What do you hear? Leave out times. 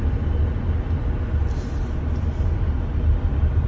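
Steady low road and engine rumble of a car being driven, heard from inside the cabin.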